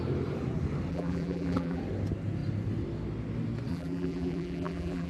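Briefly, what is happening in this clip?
An engine running steadily at idle, a low even hum that holds its pitch.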